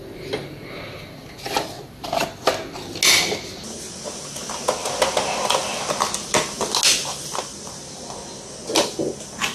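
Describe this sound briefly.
Scattered light clicks and knocks of a plastic VHS cassette and a thin wooden strip being handled on a plywood workbench.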